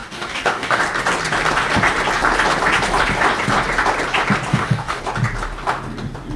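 Audience applauding, swelling within the first second, holding, then tapering off near the end.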